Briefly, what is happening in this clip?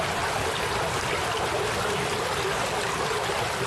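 Small brook in flood, silt-laden water running steadily and shallowly over sand and gravel banks.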